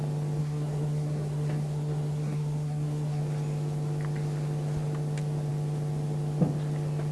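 Steady electrical hum through the sound system, with a few faint clicks. It cuts off suddenly near the end.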